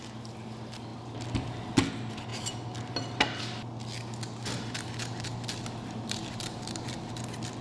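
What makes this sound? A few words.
water tap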